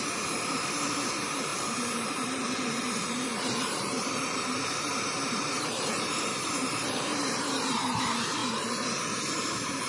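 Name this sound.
brazing torch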